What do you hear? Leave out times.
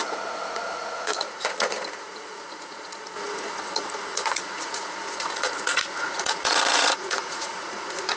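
Kitchen handling sounds: a spoon and utensils clinking and tapping against glass and ceramic bowls in scattered single knocks.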